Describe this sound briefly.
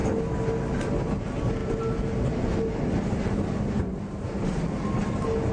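Steam-hauled heritage passenger train running, heard from aboard an open-sided coach: a steady rumble and rattle of the coaches on the rails. A steady-pitched tone comes and goes several times over it.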